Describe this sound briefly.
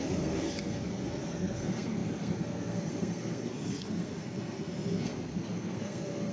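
Automatic rigid box making machine running.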